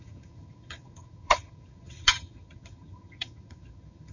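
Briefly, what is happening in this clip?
Scattered sharp clicks and knocks of hands handling the parts of a Dell OptiPlex 7010 small-form-factor desktop while reassembling it: cables being pushed into place and the drive tray being worked back down. The clicks come irregularly, about seven in all.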